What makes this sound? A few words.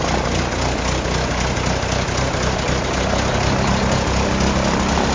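airplane engine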